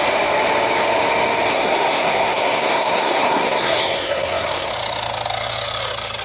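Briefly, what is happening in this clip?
Ozito mitre saw switched on.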